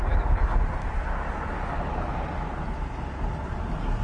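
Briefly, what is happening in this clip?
Car cabin noise while driving.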